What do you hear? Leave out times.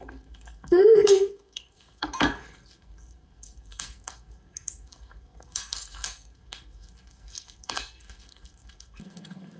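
Gloved hands breaking apart and squeezing a soy-marinated raw crab (ganjang-gejang): a scatter of small cracks, clicks and wet crackles from the shell and meat.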